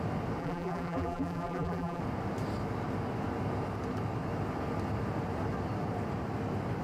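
Steady cabin noise of a Bombardier CRJ-700 climbing after takeoff: the rush of air over the fuselage and the drone of its two rear-mounted GE CF34-8C turbofans, with a few faint steady hums.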